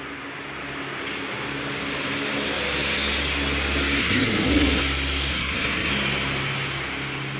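Engine noise of something passing by, swelling to a peak about halfway through and then fading, over a steady low hum.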